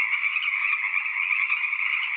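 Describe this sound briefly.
Tree frogs calling in a dense, unbroken chorus: a steady, high-pitched trilling that never pauses.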